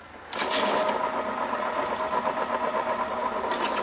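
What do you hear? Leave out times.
X-ACTO School Pro electric pencil sharpener: a couple of faint clicks as the pencil goes in.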